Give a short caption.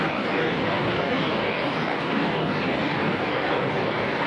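Ocean surf breaking over a limestone rock shelf and pouring off its edge: a steady, even rush of water.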